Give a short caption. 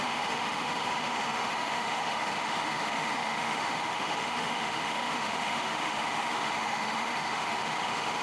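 International DT466 7.6-litre inline-six turbo diesel of a digger derrick truck idling steadily, with a steady whine over the engine note.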